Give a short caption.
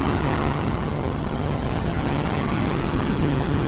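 Ocean surf breaking and washing over the rocks of a rocky cove, rising and falling in slow surges, with strong wind buffeting the microphone.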